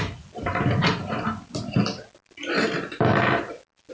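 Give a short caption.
Plastic K'nex rods and connectors clicking and clattering against each other and the wooden tabletop as assembled sections are handled and fitted together.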